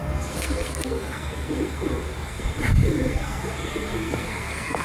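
Pigeons cooing, a faint series of repeated soft coos, with a brief low thump about three seconds in.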